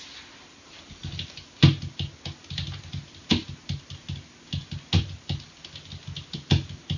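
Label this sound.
clicking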